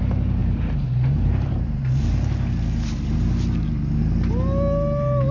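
Chevrolet Silverado 1500 pickup engine revving up and down over and over under load on a steep climb. Past the midpoint a person lets out a long drawn-out call that rises, holds and dips.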